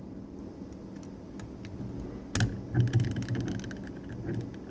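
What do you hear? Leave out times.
Metal clicks and light rattling from an engraving ball vise being handled as its jaws are slid along the T-slot and clamped at a new position.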